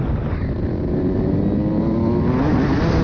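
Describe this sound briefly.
Motocross bike engine heard onboard at race pace, its pitch repeatedly rising and dropping as the rider opens the throttle and shifts, over steady wind and track noise.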